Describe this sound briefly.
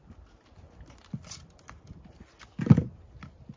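Scattered clicks, taps and scrapes of a utility knife trimming bicycle inner-tube rubber at the base of a hammer head, with the steel head knocking against the wooden board.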